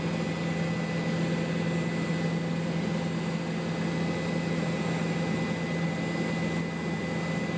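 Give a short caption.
Helicopter cabin noise: the turbine engine and rotor running steadily and loudly, with a deep hum and a thin steady whine over it.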